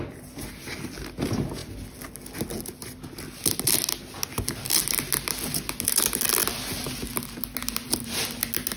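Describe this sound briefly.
Irregular rustling, crinkling and tapping from hands handling leather sneakers and their paper stuffing, in uneven spells with louder patches. A faint steady low hum runs underneath.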